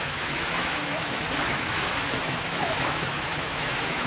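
A steady rushing hiss of outdoor background noise, with faint voices in the distance.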